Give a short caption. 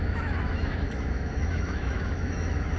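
A flock of migrating wild geese honking, a dense continuous chorus of calls.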